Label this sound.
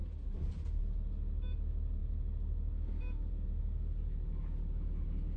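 bus engine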